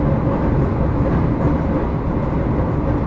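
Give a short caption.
Running noise heard inside a JR Hokkaido 721 series 4000-subseries electric multiple unit motor car (Toshiba GTO inverter) under way between stations.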